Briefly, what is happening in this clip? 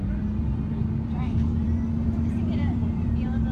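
City bus engine running inside the cabin.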